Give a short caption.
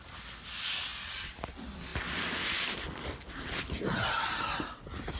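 A cloth rag rustling and rubbing close to the microphone in several irregular bursts of noise, with handling bumps in between.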